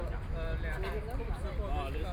黃興公園, Shanghai - walking in the park
Walking inside the park amusement park, Binaural recording, Zoom H6+ Soundman OKM II ( SoundMap20131122- 5 )
22 November 2013, 17:00